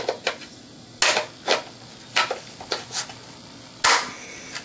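Airsoft gun parts being handled, hard plastic and metal pieces clicking and knocking together in a string of sharp taps about half a second to a second apart, the loudest about four seconds in.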